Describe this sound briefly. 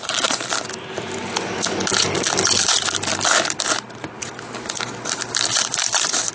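Foil wrappers of 2014 Prizm Soccer trading-card packs being torn open and crinkled by hand, in quick, irregular bursts, one pack after another.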